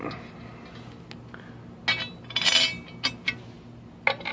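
Loose metal bolts clinking and rattling as they are handled and picked through. A single metal clank rings briefly at the start, and two bursts of clinking come about two seconds in and again near the end.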